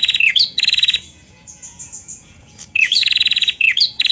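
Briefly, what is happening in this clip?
Female prenjak calling.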